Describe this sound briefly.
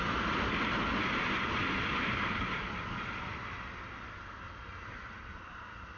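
Honda CRF250L single-cylinder four-stroke engine running under way, mixed with wind rush on a helmet camera's microphone.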